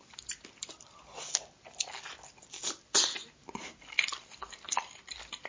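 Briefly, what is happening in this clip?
Close-miked eating of juicy steamed meat dumplings (manti): wet biting, chewing and mouth sounds, a string of short, irregular clicks and smacks.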